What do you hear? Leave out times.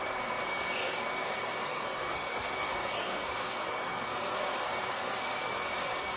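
An electric blower motor running steadily: a loud, even rush of air with a thin, constant high whine.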